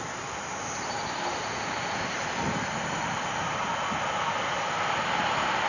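Keisei AE-series Skyliner electric train approaching at speed, a steady rushing noise of wheels on rail and air that grows gradually louder.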